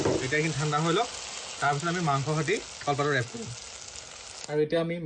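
Onion and tomato masala frying in oil in a kadai, with a steady sizzle while a spoon stirs it. The sizzle cuts off suddenly about four seconds in.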